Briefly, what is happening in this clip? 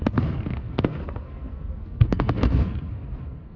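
Fireworks display: many sharp bangs of bursting shells in quick, irregular succession, packed densely in places.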